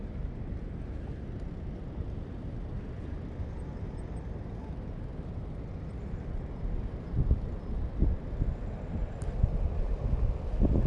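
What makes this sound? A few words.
wind noise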